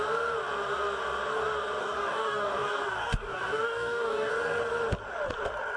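Syma X8HW quadcopter's motors and propellers whining loudly, heard from the camera mounted on the drone, the pitch wavering as the throttle shifts. The drone comes down into the grass with a couple of sharp knocks, and the motors slow and cut off at the end.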